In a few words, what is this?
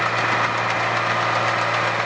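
tractor engine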